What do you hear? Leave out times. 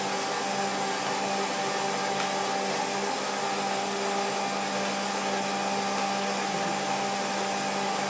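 Countertop blender running at full speed, puréeing a thick corn soup. It gives a loud, even whir that holds the same pitch throughout.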